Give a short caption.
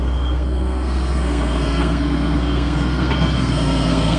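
Hitachi EX125WD wheeled excavator's diesel engine running under load as it digs, with a steady high whine over the low engine hum and a few sharp knocks.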